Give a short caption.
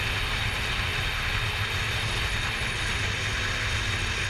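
Formula Yas 3000 single-seater race car engine running at speed, over a loud, steady rush of noise.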